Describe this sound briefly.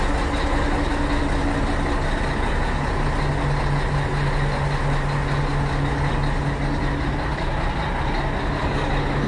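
Diesel bus engine idling steadily, a continuous low hum.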